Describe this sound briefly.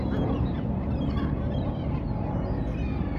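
A flock of gulls calling overhead: many short overlapping calls at a steady level, with no single call standing out.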